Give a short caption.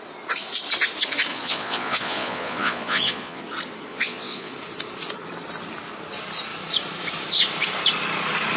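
A young long-tailed macaque squealing over and over.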